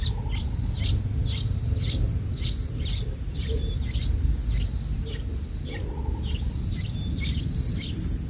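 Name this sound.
bird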